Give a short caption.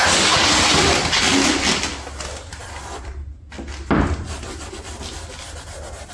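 Hand-sanding a key scratch in car paint with 800-grit sandpaper: repeated rubbing strokes, the paper catching and dragging on the raised, uneven edges of the scratch.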